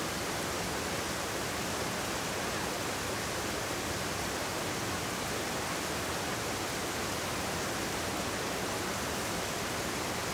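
Whitewater cascades of a river in high flow pouring through a narrow rock gorge: a loud, steady rushing of water with no let-up.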